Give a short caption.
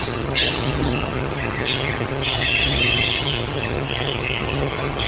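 Pet budgerigars chirping and chattering in short, scattered bursts of high chirps, over a steady low background hum.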